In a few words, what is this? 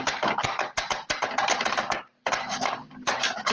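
keyboard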